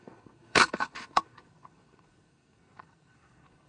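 Handling noise from a spinning rod and reel: a quick cluster of rustles and scrapes about a second in, ending in one sharp click, then faint scattered ticks.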